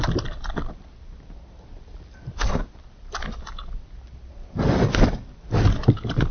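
Topwater fishing lure jerked across the water surface in short, sharp pulls, each giving a quick splash ('tchá'). There are about five splashy bursts a second or so apart, some of them doubled or tripled.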